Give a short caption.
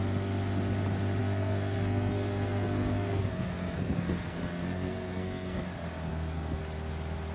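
Motorboat engine running at steady speed, its pitch dipping and climbing back several times as the throttle is eased and reopened, with a hiss of wind and water over it.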